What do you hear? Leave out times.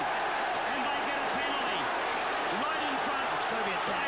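Loud, steady din of a large stadium crowd, many voices blending into one continuous noise with scattered individual shouts.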